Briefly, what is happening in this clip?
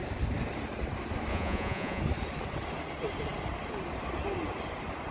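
City street traffic noise, a steady hum of cars on the road.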